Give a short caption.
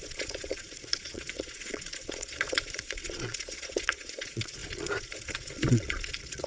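Water noise from freedive spearfishing, with many small clicks. A few times, a low muffled sound swells and falls away.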